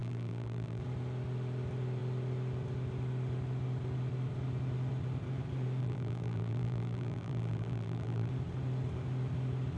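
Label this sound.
car engine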